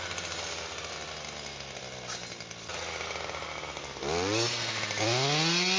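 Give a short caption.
Stihl FS 240 C-E two-stroke brushcutter cutting through saplings.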